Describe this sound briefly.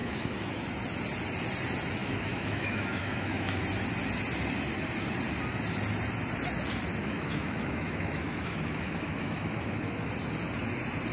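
Small birds chirping in quick, high, thin notes, over a steady rumble of distant traffic.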